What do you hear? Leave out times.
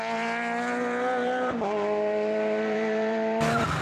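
Rally cars driven hard past the roadside one after another, engines revving high and dropping through gear changes and braking.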